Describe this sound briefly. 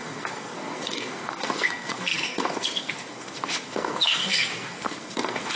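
Tennis rally on a hard court: sharp pops of rackets striking the ball and ball bounces, irregularly spaced, with short high squeaks of shoes on the court surface.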